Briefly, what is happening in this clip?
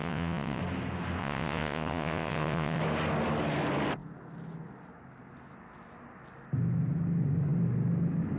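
Propeller airplane engine droning in flight, with abrupt cuts between shots.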